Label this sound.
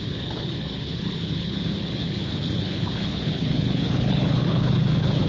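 engine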